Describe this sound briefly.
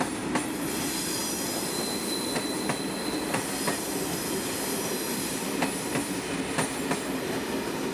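Passenger coaches of a departing express train rolling past, their wheels clicking over rail joints and points.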